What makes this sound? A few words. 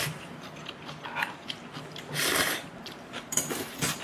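noodle slurping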